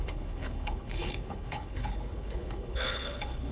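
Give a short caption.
Hand tools working a rear brake caliper bolt: a wrench on the bolt and pliers holding the slide pin, making irregular metallic clicks and several short rattles.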